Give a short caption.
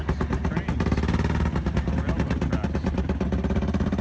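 Small engines of rail speeders (track motorcars) running as they drive along the track.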